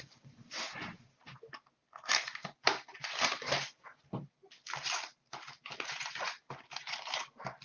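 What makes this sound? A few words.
card pack wrapper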